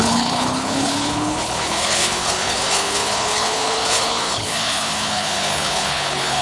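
A Mazda RX-7's engine revving up under load on a trailer-mounted chassis dyno, its pitch climbing steadily for about four and a half seconds. The climb then breaks, and the engine runs on high, rising a little before easing back near the end.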